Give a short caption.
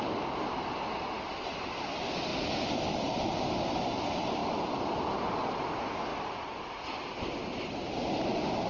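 Heavy surf after a storm: waves breaking and washing up a sandy beach.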